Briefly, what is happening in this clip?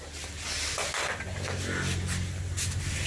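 Scattered knocks and clatter of plywood panels and a pneumatic nail gun being handled and set down on a concrete floor.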